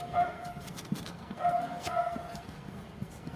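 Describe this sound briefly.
Small puppy yapping: three pairs of short, high yaps.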